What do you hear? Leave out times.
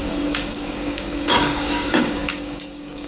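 Whole spices (mustard seeds, cumin, fenugreek and ajwain) crackling in hot oil in a kadhai: irregular sharp pops over a steady hum, the tempering stage where the seeds splutter in the oil.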